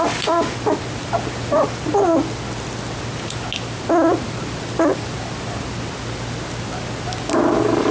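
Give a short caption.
Shetland sheepdog puppies whimpering and squeaking in short, pitched calls.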